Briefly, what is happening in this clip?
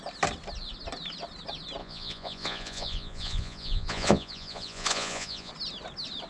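A steel shovel scraping soil out of a metal wheelbarrow and dumping it, a dozen or so separate scrapes and knocks.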